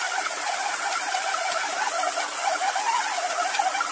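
Silvercrest stand mixer's 650-watt motor running steadily as it kneads bread dough, its hum wavering slightly under the load without sounding strained.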